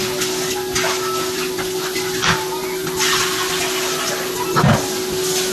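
Two short knocks of a plastic rice paddle against a ceramic plate while scooping cooked rice, the second one louder, over a steady low kitchen hum.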